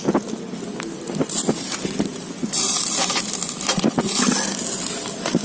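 Chicken grilling over live charcoal, sizzling with scattered crackles and pops. It gets louder about two and a half seconds in.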